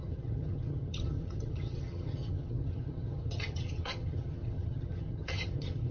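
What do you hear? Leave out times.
Spoon and fork clinking and scraping against a plate while eating, with three sharper clinks standing out, over a steady low hum.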